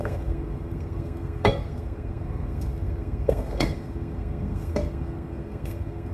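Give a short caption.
Light clinks and taps of a metal pot and a wooden spoon against a metal plate as noodles are tipped out of the pot.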